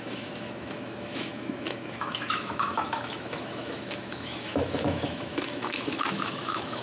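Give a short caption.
Close-miked eating sounds: crunching and chewing of crispy deep-fried pig's head skin, with irregular sharp crackles as the crackling skin is torn apart by hand.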